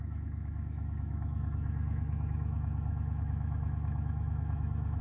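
Old Chevrolet pickup's engine running steadily at idle, a loud, even low rumble with a fine regular pulse.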